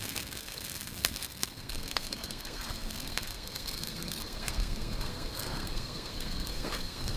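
Wood fire crackling with sharp pops, while oil sizzles on a cast-iron griddle set over the flames.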